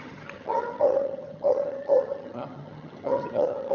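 A dog barking in short calls, about six of them in three pairs, over the hum of a large indoor arena.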